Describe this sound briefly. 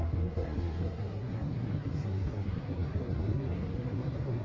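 City street ambience: a steady low rumble of road traffic.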